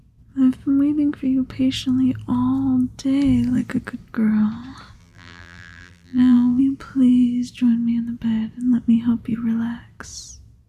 Speech > Solo speech
I've been waiting patiently for you all day, now can I help you relax?
Daddy, Sexy